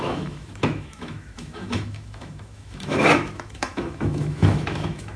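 Handling noise from a thin clear plastic door-card backing sheet being lifted, flexed and slid across a table, with rubbing scrapes and several knocks as a plastic armrest and switch panel is test-fitted into it; the loudest knocks come about two and a half and about four seconds in.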